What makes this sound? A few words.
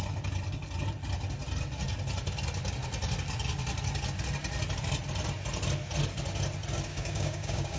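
truck engine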